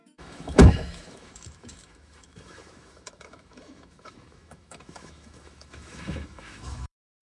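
Inside a car: one loud thump about half a second in, then keys jingling with small clicks and rustling over a low rumble, and a softer thump near the end.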